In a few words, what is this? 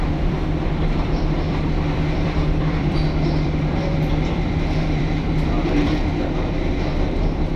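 bus engine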